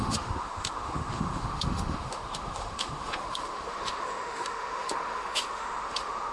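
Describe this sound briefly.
Close-up chewing of boiled pork, wet and smacking with sharp mouth clicks throughout.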